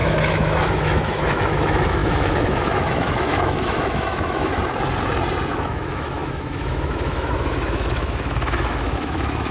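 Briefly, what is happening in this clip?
Boeing AH-64 Apache attack helicopter in flight.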